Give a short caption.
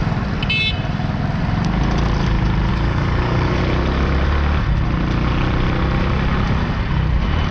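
Street traffic noise heard while riding along a road, with steady wind rumble on the microphone.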